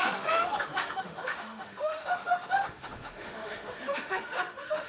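Comedy-club audience laughing and chuckling, the laughter gradually dying down.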